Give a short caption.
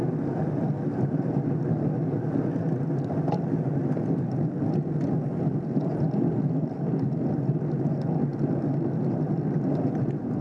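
Steady rushing noise of wind and road-bike tyres on asphalt, heard by a camera riding in a pack of racing cyclists, with a few brief sharp clicks.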